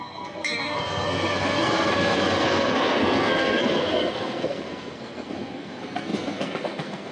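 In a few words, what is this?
freight train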